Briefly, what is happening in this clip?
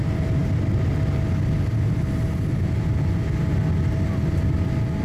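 Cabin noise inside a Boeing 787 on the ground: a steady engine and airflow hum.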